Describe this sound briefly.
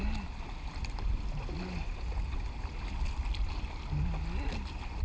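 Recreational kayaks being paddled on a calm river: water splashing and lapping around the paddles and hulls, over a steady low rumble.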